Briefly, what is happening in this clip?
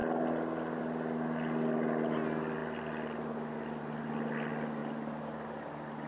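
A distant engine drones steadily at an even pitch.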